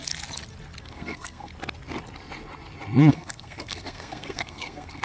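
Close-up chewing of crispy fried chicken played backwards: wet mouth clicks and crunching crackles, with one short hummed "mmm" from the eater, rising then falling in pitch, about three seconds in.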